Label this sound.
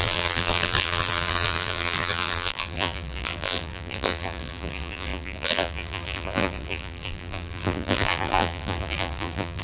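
water spray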